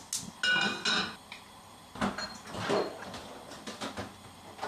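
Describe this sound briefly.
A frying pan and utensils clattering and knocking on a gas stove.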